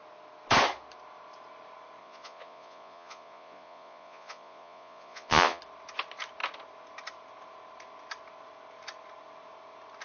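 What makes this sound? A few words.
pistol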